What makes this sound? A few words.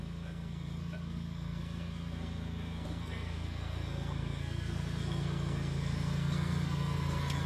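engine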